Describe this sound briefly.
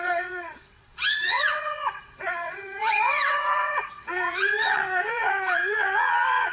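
A husky howling in a series of long calls that glide up and down in pitch, broken by short pauses, with a toddler yelling along at times.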